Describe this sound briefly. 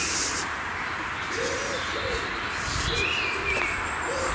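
Pigeon cooing.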